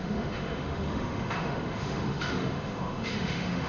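Busy buffet restaurant ambience: a steady murmur of diners' voices over a low rumble, with dishes and cutlery clinking about four times.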